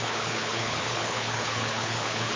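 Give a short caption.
Steady rushing fan noise with a constant low hum underneath, unchanging throughout.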